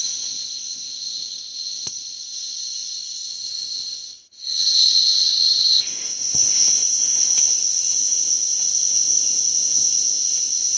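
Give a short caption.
Dense chorus of field crickets calling, a steady high-pitched trill.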